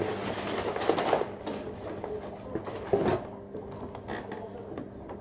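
Crumpled packing paper rustling and crinkling as hands dig through a shipping box, dying down after about a second and a half. A few light knocks follow as a cardboard box is lifted out and handled.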